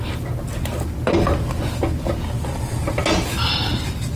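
A wooden turning stick knocks and scrapes against a stainless steel saucepan as thick pounded yam dough is turned and kneaded. Two sharper knocks land about a second in and a little after three seconds, with lighter taps between. A low steady hum runs underneath.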